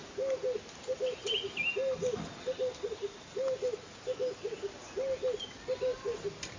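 A bird cooing over and over: short low notes in twos and threes, repeating steadily, with a brief higher chirp from another bird about one and a half seconds in.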